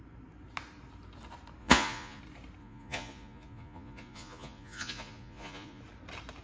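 Clear plastic Blu-ray keep case being handled and opened: a loud sharp plastic snap about one and a half seconds in as the case comes open, then lighter clicks and rustling of the case and its inserts, and a knock near the end as the case is set down on a marble tabletop.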